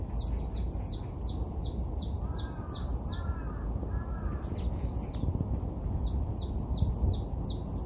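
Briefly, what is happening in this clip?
Songbirds singing.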